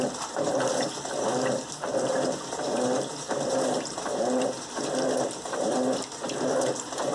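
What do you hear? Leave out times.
Electrolux Turbo Limpeza 8 kg (LM08) top-loading washing machine in its wash agitation.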